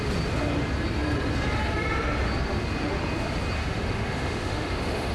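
Steady low rumble of airport apron noise from aircraft and ground equipment, heard through the terminal glass, with a faint steady high whine over it.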